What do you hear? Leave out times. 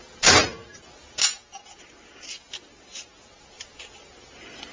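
Small metal carburetor parts and tools being handled, giving scattered light clicks and clatter.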